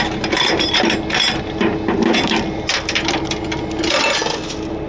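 A steel chain rattling and clinking as it is pulled out of a tow truck's frame-clamp bracket: a quick, irregular run of metallic clinks that stops shortly before the end.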